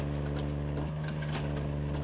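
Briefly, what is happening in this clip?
Engine of a Kranman Bison 11000 mini forwarder running steadily under hydraulic load.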